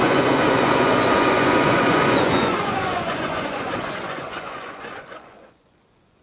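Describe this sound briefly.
Traxxas Summit RC truck's electric motor and drivetrain whining steadily over gravel-road tyre noise, carried by the truck's onboard FPV video link.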